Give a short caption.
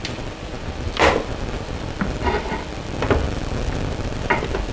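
Handling noises on a wooden desk as a laptop and its cables are moved about.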